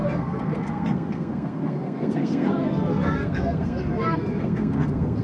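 A duck quacking, with people's voices and laughter mixed in.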